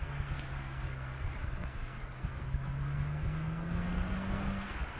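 BMW M5's twin-turbocharged V8 running as the car drives at road speed, its note climbing in pitch as it accelerates for a couple of seconds before dropping out about four and a half seconds in, over steady tyre and wind noise.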